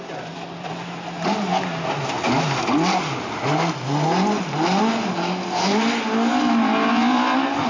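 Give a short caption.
Rallycross car engines revving hard at speed, the engine note rising and falling over and over as the cars accelerate, lift and change gear on a loose gravel track.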